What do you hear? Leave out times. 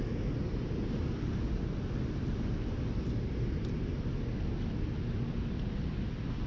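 Steady low rumble of river water pouring through open dam floodgates and churning in rapids below the spillway.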